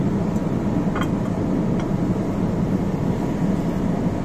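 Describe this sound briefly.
Fume hood exhaust fan and airflow running with a steady hum.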